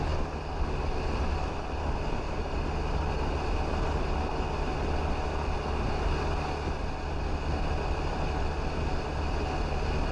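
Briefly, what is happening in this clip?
Steady engine drone and wind and road rush from a Suzuki Burgman 650 scooter cruising at road speed.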